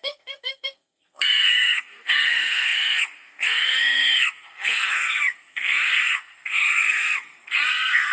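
A primate calling: a quick run of short high calls, then after a brief pause a string of about eight loud, screechy screams, each just under a second long, about one a second.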